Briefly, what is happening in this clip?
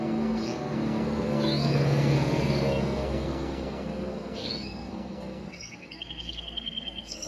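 Canary singing: a series of separate down-sweeping chirps.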